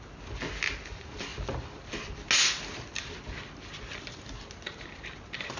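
Bottle of Pepsi twisted open: one sharp hiss of escaping carbonation about two and a half seconds in, dying away within half a second, with a few faint clicks of the cap around it.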